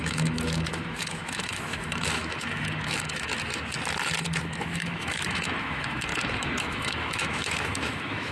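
Plastic wrapper of a stick ice cream bar crinkling and tearing as it is peeled open by hand: a run of irregular sharp crackles, loudest about halfway through.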